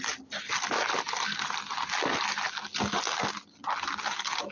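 Padded plastic mailer crinkling and rustling as it is cut and pulled open with a knife, with a few sharper crackles.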